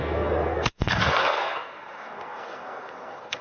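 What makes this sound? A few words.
rifle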